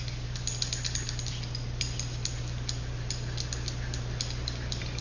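Paper napkin crinkling and small metal tool clicking as they are handled together, the napkin being wrapped around the tool's tip for wiping oil and grime off pistol parts. The clicks are light and scattered throughout, over a steady low electrical hum.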